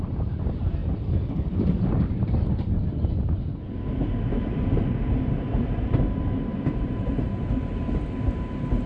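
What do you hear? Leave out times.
Indian Railways passenger train running along the track, heard from an open coach door: a steady rumble and clatter of wheels over the rails.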